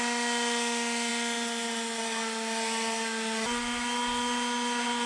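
Handheld electric sander running steadily against the fiberglass-and-resin coating of a wooden canoe paddle blade, a constant motor whine. The whine shifts slightly in pitch a little past halfway.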